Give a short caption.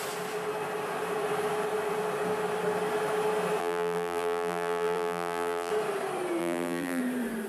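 Circular saw running at full speed.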